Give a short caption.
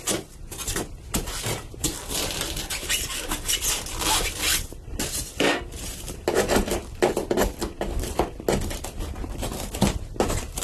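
Irregular scraping, rustling and clattering of debris and plastic being handled.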